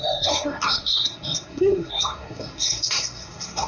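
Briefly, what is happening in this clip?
Scattered small clicks and ticks with a few brief high squeaks as a phone's cracked touch glass is pried off the display with a blade and a plastic card.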